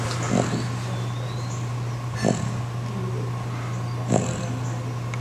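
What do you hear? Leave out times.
A sleeping baby breathing noisily through an open mouth.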